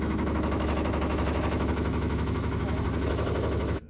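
Paint shaker machine rattling fast and steadily as it mixes a can of paint, then cutting off suddenly about four seconds in.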